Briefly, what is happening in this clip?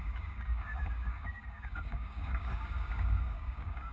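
Wind buffeting the microphone of a camera mounted on a flying hang glider, a steady low rush, with a variometer beeping in quick pulses whose pitch rises and falls as the glider climbs and sinks in thermals.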